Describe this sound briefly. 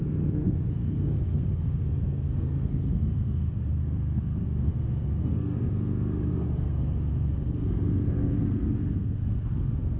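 Harley-Davidson Road King's fuel-injected Twin Cam 88 V-twin engine running under way.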